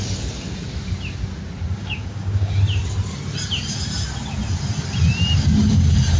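A bird gives about five short, separate chirps over faint outdoor background noise. From about five seconds in, a low hum grows louder as the X-Maxx RC monster truck's electric drive comes back up the trail.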